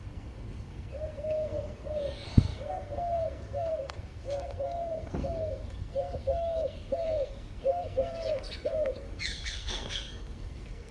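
A bird cooing: a run of short, low notes in groups of two or three, repeated for several seconds. There is a sharp knock about two and a half seconds in, and a brief burst of higher chirps near the end.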